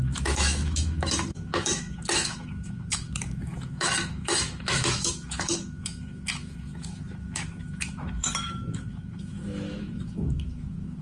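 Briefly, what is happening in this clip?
Metal fork and spoon clinking and scraping on a ceramic plate during a meal, in irregular clusters of sharp taps, with chewing in between.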